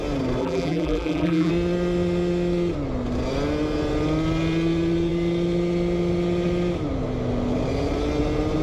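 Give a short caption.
Scooter with a TPR 86cc big-bore kit on its two-stroke Minarelli engine, under way.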